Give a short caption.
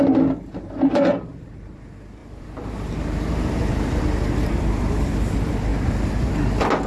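Vehicle engine running steadily.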